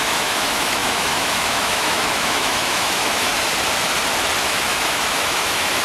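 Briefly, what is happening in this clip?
Heavy rain and rushing floodwater making a steady, even hiss.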